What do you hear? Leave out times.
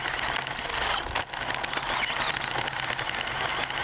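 Radio-controlled short course buggy driving hard on a dirt track, heard from a camera mounted inside its body: drivetrain whine, tyres and shell rattling over the dirt.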